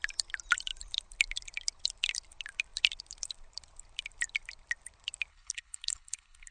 Soundscapes > Nature
Tiny Marble Stream not Dense Water
river, stream, Water, waterstream, creek